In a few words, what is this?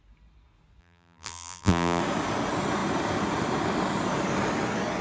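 gas torch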